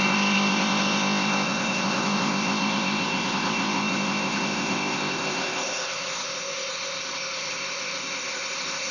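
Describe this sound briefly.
FABtotum milling spindle running steadily with a low hum under a high whine while a fine bit mills a copper-clad circuit board.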